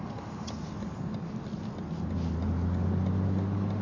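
Turbocharged inline-six of a 2024 BMW Z4 M40i driving under throttle, heard from the open cockpit with road and wind noise. Its low note is unsettled for the first couple of seconds, then holds steady at a lower pitch and grows slightly louder.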